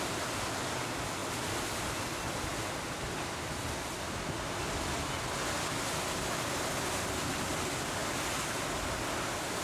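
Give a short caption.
Ocean surf breaking and washing over rocks, a continuous loud rush that swells and eases slowly with the waves.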